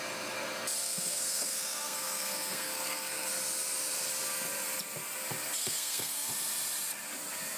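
Vinyl record pressing machinery running: a steady mechanical hum with compressed-air hiss from the pneumatic handling arm and its valves. The hiss steps up about half a second in, drops out briefly twice later and comes back, with a few light clicks.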